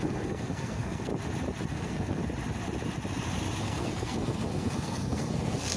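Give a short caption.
Heavy trucks' diesel engines running under load, one truck towing another on a cable, with a steady low rumble.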